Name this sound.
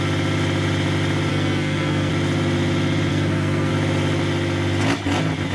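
car engine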